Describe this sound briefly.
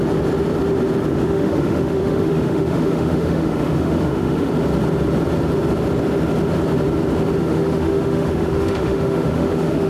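Dash 8 Q400's Pratt & Whitney PW150A turboprops and six-bladed propellers running at taxi power, heard inside the cabin: a loud, steady drone with an even hum.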